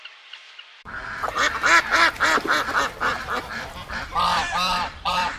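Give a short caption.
A series of animal calls.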